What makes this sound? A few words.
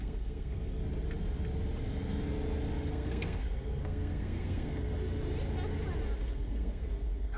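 truck engine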